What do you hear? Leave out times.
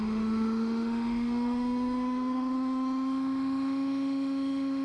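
Hirobo EC-135 scale RC helicopter whining steadily.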